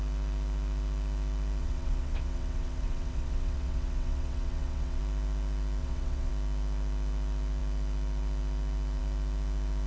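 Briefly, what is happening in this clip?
Steady electrical mains hum with its overtones, a constant background in the recording.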